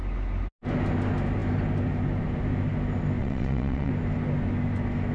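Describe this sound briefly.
John Deere tractor engine running steadily, heard from inside the cab. The engine note jumps to a new steady pitch several times where short clips are cut together.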